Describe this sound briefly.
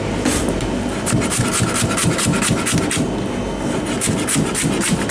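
Chef's knife chopping raw potatoes into sticks on a plastic chopping board.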